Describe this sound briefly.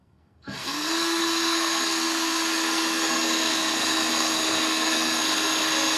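Cordless drill running steadily with a small bit, starting a shallow pilot hole in the centre of a metal rivet head.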